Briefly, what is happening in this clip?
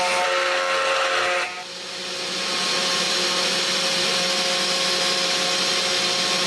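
CNC 3018 Pro Max spindle motor running with a steady whine while its 2.5 mm two-flute end mill cuts acrylic plastic, adding a coarse cutting noise on top.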